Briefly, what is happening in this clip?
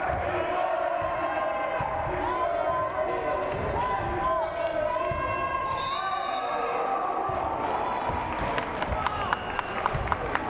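Basketball being dribbled on a hardwood gym floor, with sneakers squeaking as players run and cut, and voices calling out in the hall.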